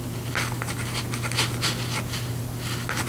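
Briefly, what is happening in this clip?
Stylus tip tapping and scratching on a tablet's glass screen in quick, irregular strokes while handwriting, over a steady low hum.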